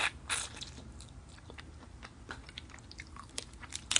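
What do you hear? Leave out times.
Lobster being eaten by hand.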